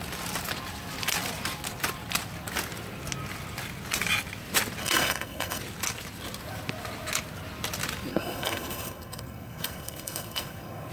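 Hand pruning shears snipping through tea-bush branches: a string of sharp, irregular clicks, the loudest about five seconds in.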